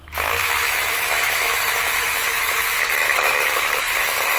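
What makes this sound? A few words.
electric ratchet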